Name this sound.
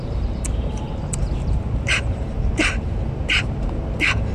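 breathing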